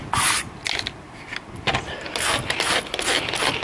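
A last wire-brush scrub on a rusty steel panel right at the start, then, from a little past the middle, a run of short hissing squirts from a hand trigger spray bottle of liquid rust remover.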